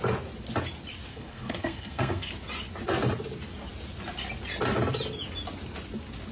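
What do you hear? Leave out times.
Hinged wooden tipping flaps of a glass-tank mouse trap knocking as mice step onto them and fall through.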